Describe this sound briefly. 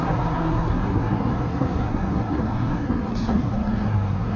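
MAN TGX 18.470 truck's straight-six diesel heard from inside the cab, pulling under acceleration with a tone that climbs in pitch.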